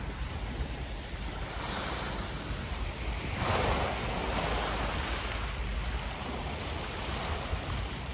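Small waves washing gently onto a pebble beach from a calm sea, with wind rumbling on the microphone. The wash swells louder about three and a half seconds in.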